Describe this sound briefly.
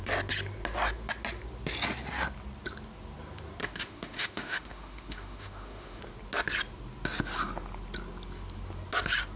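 Mouth sounds of eating yogurt, with a metal spoon clicking and scraping inside a plastic yogurt cup as the cup is scraped out.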